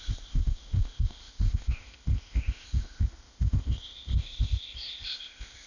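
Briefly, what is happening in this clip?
Forest sounds.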